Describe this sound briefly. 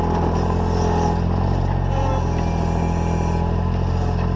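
Takeuchi TB014 mini excavator's diesel engine running steadily, close to the machine, while the bucket scrapes across gravel. A few sharp knocks of the bucket come through.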